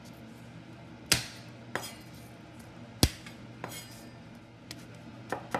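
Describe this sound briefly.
Chef's knife chopping garlic cloves on a wooden cutting board.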